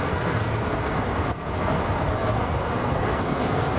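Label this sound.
train horn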